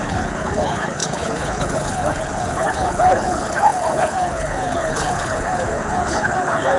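A siren sounding in a repeating up-and-down sweep, about two cycles a second, over street noise and people's voices.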